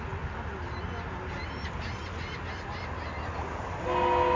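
Commuter rail locomotive's air horn sounding one loud blast of several tones at once, starting about three and a half seconds in, over a steady low rumble.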